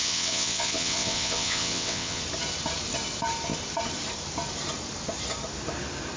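Corn batter sizzling as it is poured into hot lard in a cast-iron Dutch oven, the sizzle fading away as the batter covers the fat. Light clicks of a utensil against the steel mixing bowl as the last batter is scraped out.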